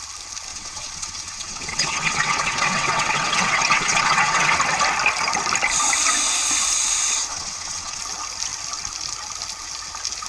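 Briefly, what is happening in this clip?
A scuba diver breathing through a regulator underwater, two breaths in turn. Each breath has a short, high hiss on the inhale and a longer rush of exhaled bubbles.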